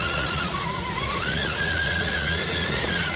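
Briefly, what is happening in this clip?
Electric motor and gear drive of an RC crawler whining.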